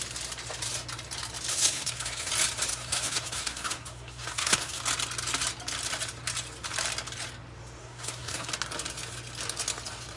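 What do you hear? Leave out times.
Aluminium foil crinkling and crumpling as hands fold and pinch it closed around heads of garlic, in irregular bursts with a few short pauses.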